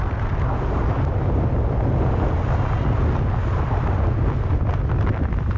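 Wind buffeting the microphone of an action camera on a skier moving fast downhill: a loud, steady, gusty rumble, with the hiss and scrape of skis running over packed snow underneath.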